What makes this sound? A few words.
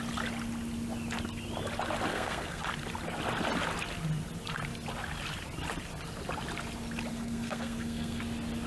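paddle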